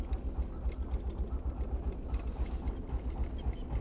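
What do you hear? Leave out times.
Boat engine running steadily with a low, rapid chugging pulse, a few sharp clicks over it.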